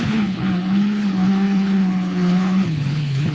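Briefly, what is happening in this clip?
Rally buggy's engine running hard, its pitch climbing and falling again and again as it accelerates and lifts off. The sound breaks off and jumps abruptly a few times.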